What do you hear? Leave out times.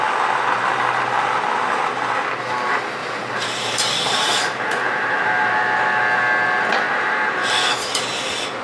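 Servo motors of a 3D-printed robotic arm whining as the arm swings and tilts, the whine shifting in pitch, over a steady low hum.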